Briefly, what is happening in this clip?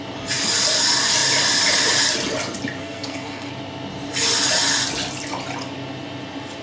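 Fatip Piccolo open-comb safety razor scraping through three days' stubble in many short strokes.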